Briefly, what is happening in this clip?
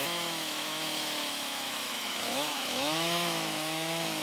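Stihl chainsaw running hard while cutting into a squared log, its engine pitch rising and falling several times and holding steady at high revs in between.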